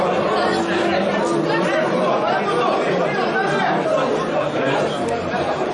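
Many voices talking over one another in a steady hubbub of chatter.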